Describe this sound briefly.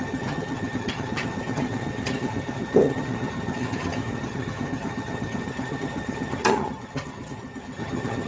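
An engine running steadily throughout.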